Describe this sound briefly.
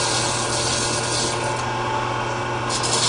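Skew chisel cutting a black acrylic pen blank spinning on a wood lathe: a steady shaving hiss that thins out for a moment in several short gaps between passes, over the lathe's steady motor hum.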